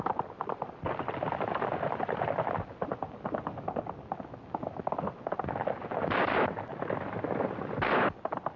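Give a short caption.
A group of horses galloping hard, a dense continuous rattle of hoofbeats on a dirt road.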